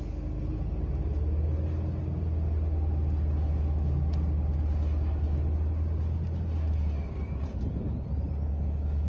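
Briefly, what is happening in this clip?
A city transit bus heard from inside while riding.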